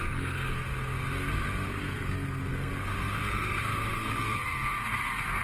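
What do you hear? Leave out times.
Ford Mustang GT's 4.6-litre V8 revving up and down while drifting, with the tyres squealing through long slides, heard from inside the cabin.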